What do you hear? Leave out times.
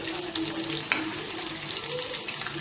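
Boiled baby potatoes deep-frying in hot oil in a small pan: a steady, dense crackling sizzle.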